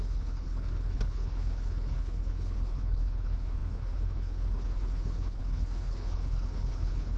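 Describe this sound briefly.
A car driving steadily on a wet road, heard from inside: a constant low rumble of engine and road noise with tyre hiss over it.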